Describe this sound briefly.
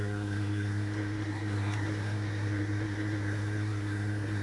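Koenigsegg One:1's twin-turbo 5.0-litre V8 idling with a steady deep note.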